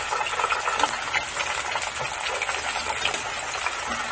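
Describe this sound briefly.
Breaded chicken breasts deep-frying in a pot of hot oil: a dense, steady sizzle and crackle with small pops throughout.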